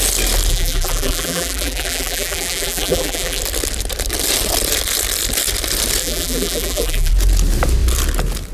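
Plastic instant-noodle packets crinkling and tearing as they are cut and ripped open by hand, a continuous rustle full of sharp crackles that dies away shortly before the end.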